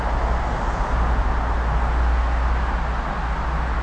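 Steady rumble and hiss of Interstate 94 highway traffic.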